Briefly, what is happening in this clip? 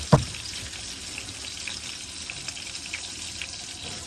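Grease sizzling in a cast iron chicken fryer: a steady hiss with small scattered pops.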